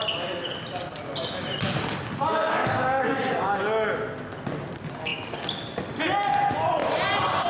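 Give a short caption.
Indoor volleyball play in a reverberant school gym: sharp ball hits and short sneaker squeaks on the hardwood floor, with players and bench calling out.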